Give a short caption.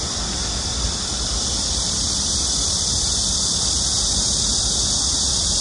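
Steady outdoor background noise.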